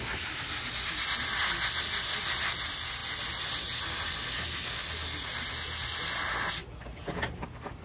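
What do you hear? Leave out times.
Airbrush spraying paint.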